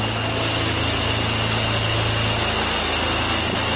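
Steady nighttime chorus of crickets, several high shrill tones layered together, over a low steady hum.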